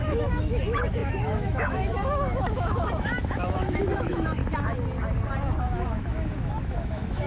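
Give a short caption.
Dogs barking now and then among people's background chatter.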